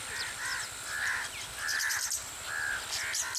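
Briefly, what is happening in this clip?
Crows cawing: a string of short calls, about half a dozen, with a few faint higher chirps among them.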